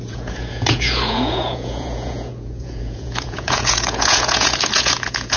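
Foil wrapper of an Upper Deck hockey card pack being torn open and crinkled, a dense crackling run that starts about two-thirds of the way in. Before it, quiet handling of a stack of cards with a single light tap about a second in.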